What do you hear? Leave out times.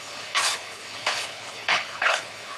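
Crumbly butter-and-flour dough for pineapple bread topping being scraped, pressed and rubbed together by hand and a metal scraper on a countertop.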